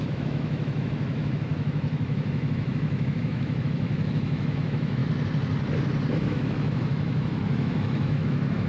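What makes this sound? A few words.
motorcycle engine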